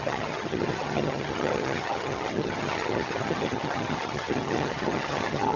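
A river cruise boat under way: a steady rush of wind on the microphone over the boat's running and water washing along the hull.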